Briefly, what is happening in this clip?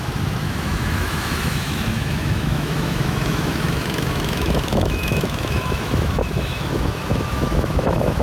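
Motorbike and scooter traffic heard from a moving motorbike: engines and road noise, with an uneven rumble of wind on the microphone.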